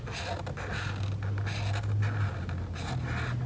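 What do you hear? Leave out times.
Felt-tip marker colouring in on paper, a soft scratching of quick, irregular short strokes.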